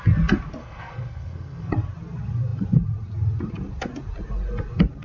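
Computer keyboard keys clicking as a line of text is typed: a few sharp, irregular clicks over a low background rumble.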